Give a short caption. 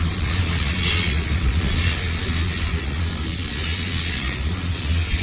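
Freight train of covered hopper cars rolling steadily past, a continuous low rumble of wheels on rail.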